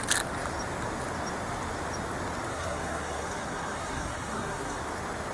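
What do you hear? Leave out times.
Cats eating from foam food trays.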